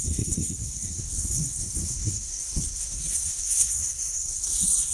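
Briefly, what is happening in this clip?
Steady high-pitched chirring of insects in dry grass.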